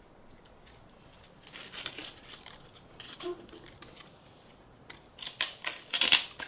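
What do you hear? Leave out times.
Hands tearing and handling Scotch bonnet peppers on a wooden chopping board.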